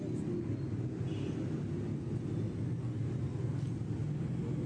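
Steady low rumble of a motor vehicle engine running, with no change in level throughout.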